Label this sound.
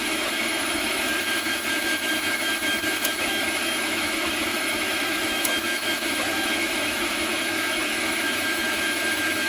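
CNC router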